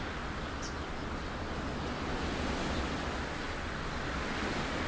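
Steady rushing wind noise.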